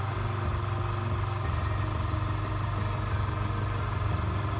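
Fengda FD186 airbrush compressor running with a steady low hum while it fills its 3-litre air tank.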